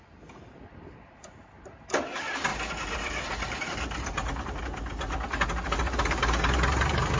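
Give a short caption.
International Harvester TD-9 crawler's diesel engine starting.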